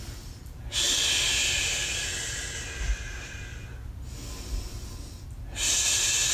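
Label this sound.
breathing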